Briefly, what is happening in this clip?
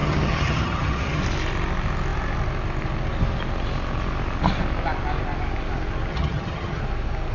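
Outdoor street noise of passing road traffic, including a motorcycle.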